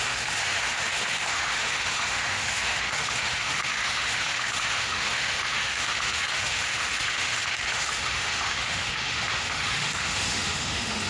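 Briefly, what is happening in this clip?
Hot oil sizzling and crackling steadily in a cast iron Mystery Pot as potato slices, jalapeños, bell pepper and onion fry.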